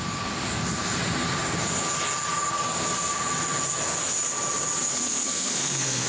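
ATR twin-turboprop airliner passing low overhead on landing approach. The engines and propellers give a loud steady whine that drops in pitch near the end as the plane goes past.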